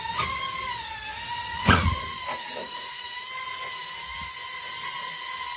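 Small ducted FPV drone (BetaFPV Pavo20) flying indoors, its motors and propellers giving a steady high whine that wavers slightly in pitch. A single short thump comes about two seconds in.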